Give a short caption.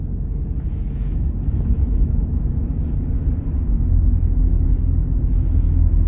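A taxi driving, heard from inside the cabin: a steady low rumble of engine and road noise.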